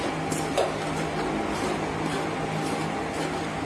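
A spoon stirring and scraping dry flour in a steel sieve, soft rustling scrapes with a few light strokes against the metal, over a faint steady hum.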